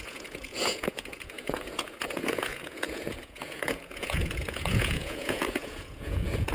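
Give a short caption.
Mountain bike clattering and rattling over a rough rocky dirt trail, with repeated sharp knocks from the bike and tyres hitting rocks.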